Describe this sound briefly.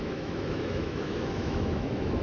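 Ocean surf breaking and washing over a lava-rock shoreline, a steady rush, with wind rumbling on the microphone.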